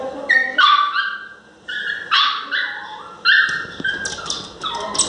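Miniature pinscher whining and yelping in short, high-pitched cries, about eight of them spaced roughly a second apart.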